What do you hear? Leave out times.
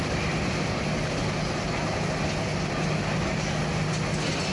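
Steady low mechanical hum over a constant rumble of city traffic, with no change in level.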